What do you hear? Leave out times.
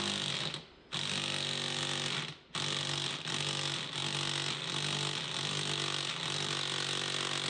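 Cordless impact wrench hammering on a bolt in a snowmobile's rear suspension. It runs in three bursts.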